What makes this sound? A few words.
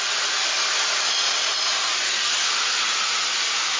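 angle grinder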